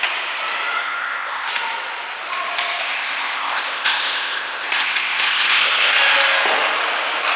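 Ice hockey rink during play: sharp clacks of sticks and puck over a hall full of shouting voices, which swell from about four and a half seconds in. Near the end a referee's whistle sounds one loud, steady blast.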